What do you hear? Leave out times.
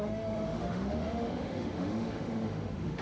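Rally car engine revving hard on a gravel course, its pitch climbing and dropping again and again through gear changes.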